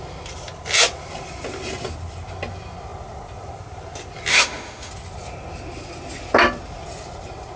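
Pencil scratching lines across the end grain of a square wood blank along a center-finder's edge, marking its center: three short strokes, about one, four and a half and nearly six and a half seconds in, the last the loudest.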